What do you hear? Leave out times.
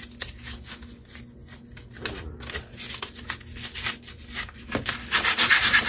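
Hand scraping at an old lawnmower engine part with a screwdriver: scattered scrapes and clicks.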